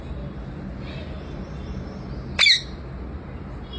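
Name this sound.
parakeet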